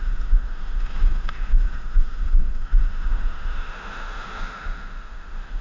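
Wind buffeting the microphone in uneven gusts, over the steady wash of small waves breaking at the shoreline.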